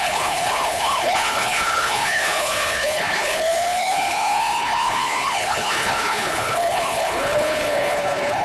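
Sirens and horns of a military vehicle convoy driving past, over loud crowd noise. A fast yelping tone comes near the start and a long rising wail in the middle, with short steady horn blasts twice.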